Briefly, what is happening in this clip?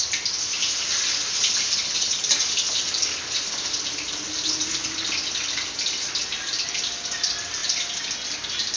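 Chicken pieces frying in hot oil in a wok: a steady sizzle full of small crackles.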